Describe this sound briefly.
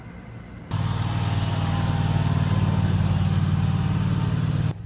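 A motor running with a steady low hum.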